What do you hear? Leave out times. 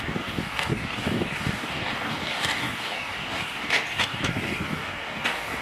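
Large vehicle engines running, with indistinct voices over a steady rumble.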